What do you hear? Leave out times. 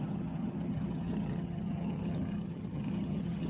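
Engines of a pack of racing go-karts running together as they pass, a steady, continuous drone.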